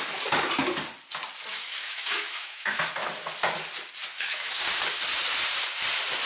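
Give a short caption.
Clear plastic wrap around a new hard-shell suitcase crinkling and rustling loudly as the case is slid out of its cardboard box and handled.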